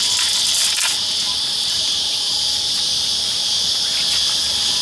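Steady high-pitched insect drone, with one sharp click about a second in.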